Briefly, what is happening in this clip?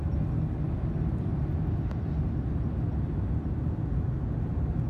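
Jet airliner cabin noise: a steady low rumble.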